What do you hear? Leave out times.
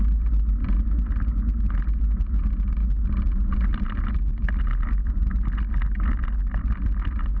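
Trek 29er mountain bike rolling fast over a dirt trail: a steady, loud rumble of wind buffeting the action camera's microphone, with tyre crunch and rattling from bumps over the ground.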